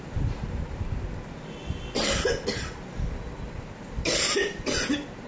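A person coughing: two coughs, then a run of three more about two seconds later.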